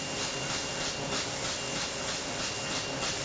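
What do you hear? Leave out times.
Plastic bag-making line with a CT-9914 rotary wicketer running at speed: a steady hissing machine noise with a fast, even pulse as the arms cycle, over a thin steady high whine.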